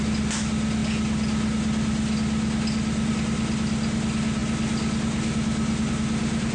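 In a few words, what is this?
truck engine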